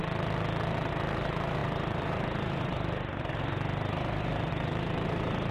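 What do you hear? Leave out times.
Wooden longboat's small petrol engine running steadily, close by and loud, as the boat moves through fast, high river water. Water rushes along the hull.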